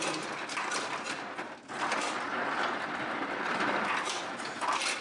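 Refrigerator door ice dispenser running, ice cubes clattering into a plastic cup, in two runs with a short break about one and a half seconds in; it stops near the end.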